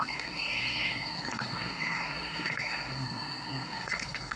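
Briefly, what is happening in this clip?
Tropical wildlife ambience: a steady high-pitched insect drone, with scattered short bird chirps and sharp clicks over it.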